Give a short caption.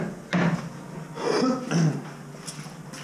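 Hammer blows on the steel front suspension parts of a BMW E34, knocking at pieces to free them while the front control arms are taken off.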